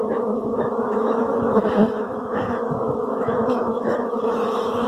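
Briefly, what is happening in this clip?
A dense colony of honey bees buzzing, a loud steady hum of many wings.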